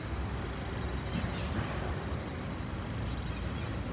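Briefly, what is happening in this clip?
Steady city traffic rumble.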